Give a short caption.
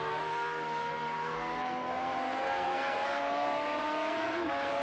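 1978 Ligier Matra Formula One car's V12 engine at full throttle.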